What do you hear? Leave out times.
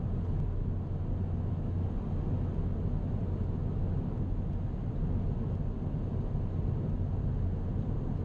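Cabin sound of a Honda Civic Type R EP3 at a steady cruise: a steady low hum from its four-cylinder engine and HKS exhaust line over road and tyre noise.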